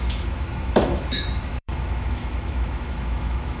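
A wok of coconut-milk stew simmering over a lit stove burner under a steady low hum, with a couple of light clicks about a second in.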